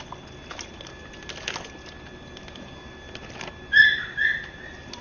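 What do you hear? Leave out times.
Raw chicken pieces squeezed from a plastic packet dropping into water in a pressure cooker: plastic crinkling with scattered wet plops and splashes. Two short high squeaks.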